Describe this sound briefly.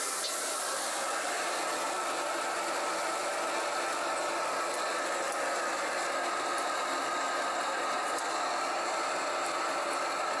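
Steady roar of a restaurant gas wok burner, with vegetables frying in the wok.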